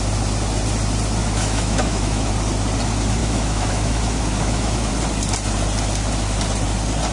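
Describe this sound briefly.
Muddy stream water gushing through a freshly opened breach in a beaver dam, with an excavator's engine running steadily underneath.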